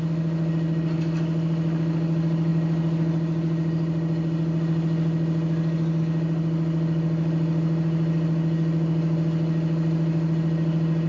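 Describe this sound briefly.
An engine running at a steady idle: a constant low hum that does not change in pitch.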